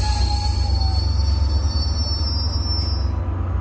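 FrontRunner commuter train's double-deck coaches rolling slowly past at a platform, with a steady low rumble. A high thin wheel squeal fades out about three seconds in.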